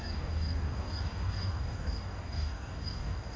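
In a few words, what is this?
cricket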